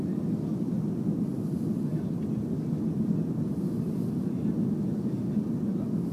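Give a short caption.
Steady engine and airflow noise inside the cabin of a Boeing 737-300 airliner descending on approach to land, a low, even noise with no breaks.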